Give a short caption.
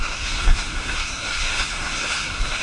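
Shallow sea water splashing and sloshing right at the microphone.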